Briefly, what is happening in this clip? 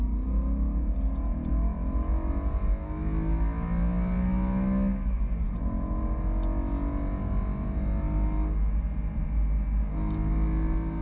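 BMW E92 M3's 4.0-litre V8 pulling through the gears, its pitch rising and falling.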